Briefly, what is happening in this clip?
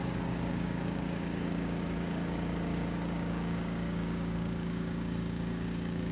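An engine running steadily at an even pace.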